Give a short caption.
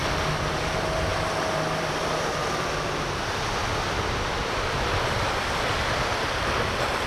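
Rough surf and wind make a steady rushing noise of breaking waves.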